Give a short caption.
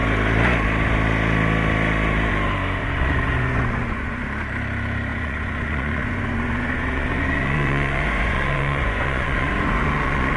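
Motorcycle engine running under way on a steep, narrow road, its pitch falling and rising several times as the revs change with throttle and gear changes.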